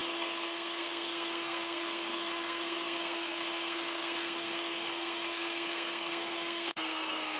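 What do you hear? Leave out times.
Electric hand mixer with a whisk attachment running steadily, beating egg whites until they are frothy for meringue.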